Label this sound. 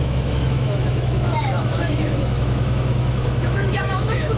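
bus engine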